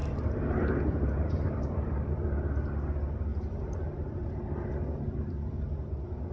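A steady low rumble with a faint hum, even throughout.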